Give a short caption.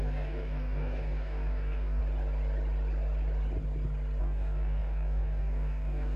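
A steady low machine hum made of a few fixed, even tones.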